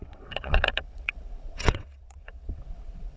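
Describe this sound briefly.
Water noise heard underwater through a speargun-mounted action camera's housing as the diver swims.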